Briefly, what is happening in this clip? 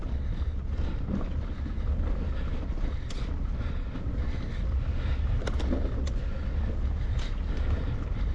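Mountain bike ridden along a trail: wind buffets the microphone in a steady low rumble, with frequent sharp knocks and rattles scattered through it.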